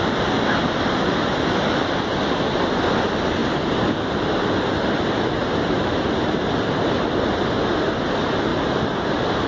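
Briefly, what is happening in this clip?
River in flood: fast, muddy floodwater rushing and churning in a steady, loud, unbroken rush of turbulent water.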